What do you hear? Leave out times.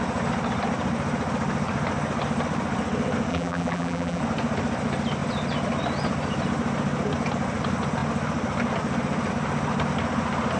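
Engine of a 7 1/4 inch gauge miniature railway locomotive running steadily while the train travels along the line.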